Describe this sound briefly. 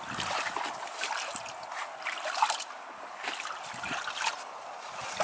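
Muddy water being bailed from a dug hole with a plastic tub and tipped into a bucket: sloshing and trickling, with occasional knocks and scrapes of the plastic.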